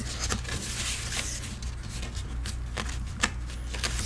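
Paper rustling with light taps and clicks as the pages of a handmade paper mini album are handled, a coffee-dyed paper page being turned near the end, over a low steady hum.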